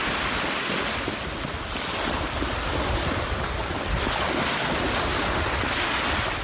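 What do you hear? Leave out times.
Wind blowing across the microphone over small lake waves washing onto a sandy shore.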